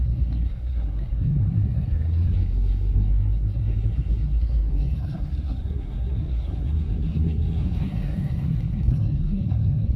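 Steady low rumble of a car driving along a road, engine and tyre noise, swelling briefly around seven and a half to eight and a half seconds in.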